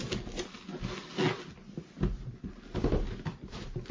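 Large cardboard box being handled and turned over on a table: rustling and scraping of cardboard broken by several knocks as it bumps the tabletop.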